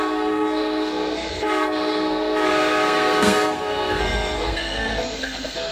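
Amtrak GE P42DC locomotive's air horn sounding a multi-note chord in two long blasts, the second ending about three and a half seconds in. After that the horn chord is weaker, over the low rumble of the train.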